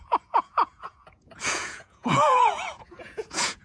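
A woman's short breathy laughs, about five in quick succession, then a breath and a high-pitched wavering squeal, then another short breath.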